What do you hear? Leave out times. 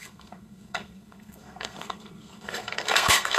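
Plastic Captain America toy dart blaster being handled, its plastic parts rattling and clicking.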